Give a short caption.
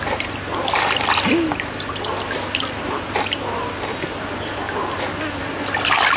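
Water splashing and trickling as hands swish a plucked chicken head and neck in a stream, in several short bursts over the steady rush of the flowing water.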